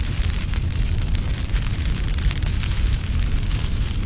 Ambiance Fire Bushes Loop Stereo
Close Recording of a Fire in Bushes (loop).
Gears: Zoom H5